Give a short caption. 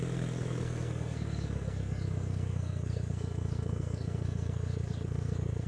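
1996 Mitsubishi Lancer Evolution IV's turbocharged four-cylinder engine, heard through an HKS Hi-Power exhaust with a cat delete, idling steadily.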